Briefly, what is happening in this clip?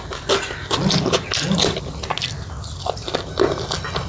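A person chewing and crunching food close to the microphone: a run of small crisp crunches and wet mouth clicks.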